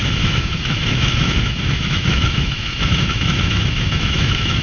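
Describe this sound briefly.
Triumph Tiger 900's three-cylinder engine running under a rider on the move, heard over a dense steady rumble with a thin high whine on top.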